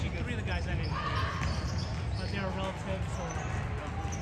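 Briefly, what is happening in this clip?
A basketball dribbled on a hardwood gym floor, with voices calling out across the echoing gym.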